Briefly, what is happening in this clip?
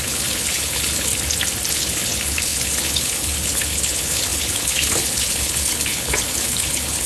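Cubed eggplant frying in hot oil in a nonstick pan: a steady sizzle full of small crackling pops, with a spatula stirring through the pieces.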